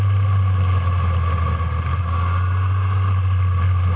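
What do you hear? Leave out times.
Kawasaki ZRX1200's inline-four engine running under way at low to middling revs.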